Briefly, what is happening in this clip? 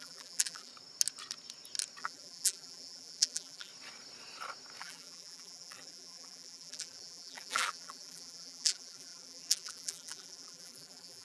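Sharp, irregular clicks of pearls knocking against each other and against the mussel shell as they are picked out of a giant freshwater mussel, over a steady high-pitched insect drone.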